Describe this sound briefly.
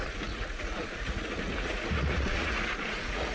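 Mountain bike riding down a dry dirt singletrack: wind buffeting the microphone in uneven gusts over the hiss and crunch of the tyres on dirt and gravel, with a few faint clicks and rattles from the bike.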